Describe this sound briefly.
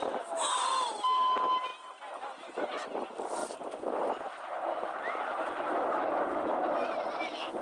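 Strong wind buffeting the microphone in gusts, with indistinct voices behind it.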